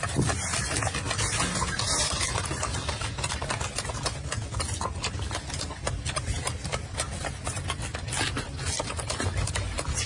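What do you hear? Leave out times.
Golden snub-nosed monkey chewing fruit close up: a dense, irregular run of small wet crunching clicks.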